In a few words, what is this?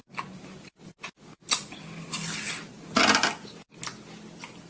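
chewing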